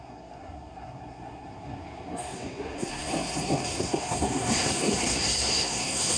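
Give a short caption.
JR West 521-series electric train running past at close range.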